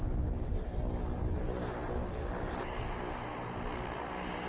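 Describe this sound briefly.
Aircraft engines running.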